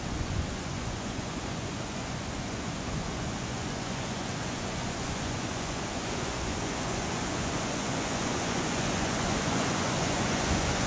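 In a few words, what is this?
floodwater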